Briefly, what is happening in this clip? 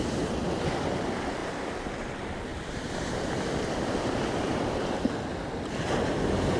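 Surf breaking and washing up a stony beach, swelling louder in several surges, with wind buffeting the microphone.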